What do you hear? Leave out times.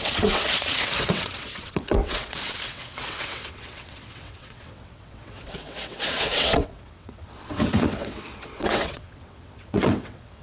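Clear plastic shrink wrap being split and peeled off a cardboard box.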